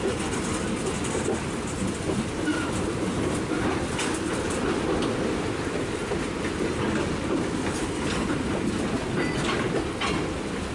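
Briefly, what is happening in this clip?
Freight train tank cars rolling past: a steady rumble of steel wheels on rail with clickety-clack over the rail joints.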